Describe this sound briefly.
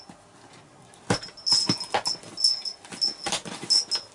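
Packing tape being cut with scissors and peeled off a cardboard shipping box. It comes in irregular spells of scraping and crinkling with sharp clicks, and there are a couple of short quiet pauses.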